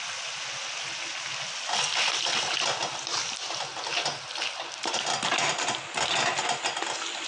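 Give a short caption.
A spatula stirring and scraping a tofu and vegetable stir-fry around a metal kadai over a steady sizzle.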